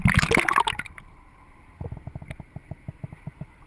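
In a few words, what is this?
underwater swimming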